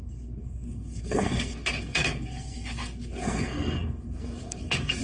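Scattered knocks, scrapes and rustles of hands working with cables and pipe insulation, in clusters about one and a half, three and a half and five seconds in, over a steady low hum.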